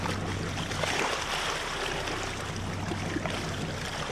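Boat engine running with a steady low hum, under water rushing and splashing along the hull where a sailfish is held alongside.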